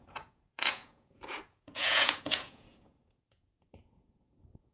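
Plastic LEGO Technic gear and axle pieces being handled, rubbing and scraping as a gear is worked onto an axle. A few short scrapes, the longest about two seconds in, then only a couple of faint clicks.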